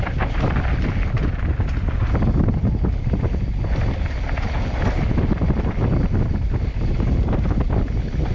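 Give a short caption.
Wind buffeting the microphone of a mountain bike's onboard camera on a fast dirt-trail descent. Under it are the tyres on dirt and the bike's rattling and knocking over bumps, in many short sharp clicks.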